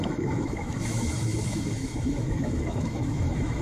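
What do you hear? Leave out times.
Underwater rumble of moving water heard through a diving camera.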